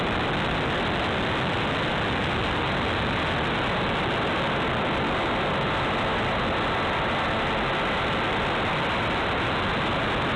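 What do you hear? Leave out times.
RC model aircraft in flight, heard through its onboard camera: a loud, even rush of propeller and airflow noise with a faint steady motor whine, unchanging throughout.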